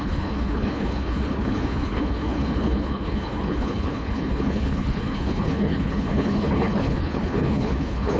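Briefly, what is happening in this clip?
Onboard running noise of a JR 209 series 500-subseries electric commuter train travelling at speed.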